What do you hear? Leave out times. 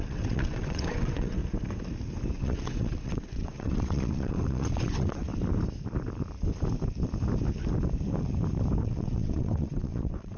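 A mountain bike ridden over a rough, muddy trail: tyre rumble and the bike rattling over bumps, with wind buffeting the on-board camera's microphone.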